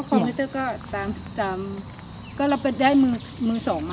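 A steady, high-pitched insect drone holding one unbroken tone, under people talking.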